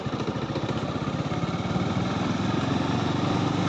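Single-cylinder motorcycle engine running at low road speed, heard from the rider's seat, its quick, even firing pulses growing a little louder, with wind hiss over it.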